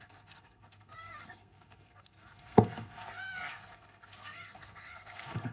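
Tiny newborn kitten giving several short, high-pitched mews, each one rising and falling. A sharp thump about two and a half seconds in is the loudest sound, and a softer knock comes near the end.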